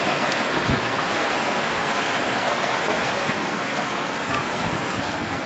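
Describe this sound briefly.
Small sea waves washing and breaking among shore rocks at low tide, a steady rushing hiss of surf.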